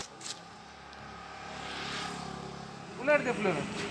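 Steady vehicle hum, with a rushing sound that swells to its loudest about two seconds in and then fades, as of a vehicle going by. A person's voice is heard briefly near the end.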